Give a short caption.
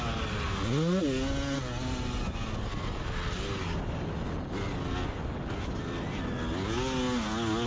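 1999 Honda CR250R's two-stroke single-cylinder engine revving up and down repeatedly.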